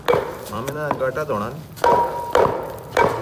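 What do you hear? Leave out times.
Meat cleaver chopping goat meat and bone on a wooden log chopping block: about seven sharp, unevenly spaced strikes, a couple of them ringing briefly.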